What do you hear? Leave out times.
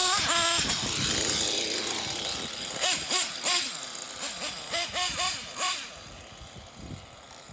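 Kyosho Inferno NEO ST 3.0 1/8-scale nitro stadium truck's glow engine revving up and down in bursts as the truck is driven, its pitch rising and falling.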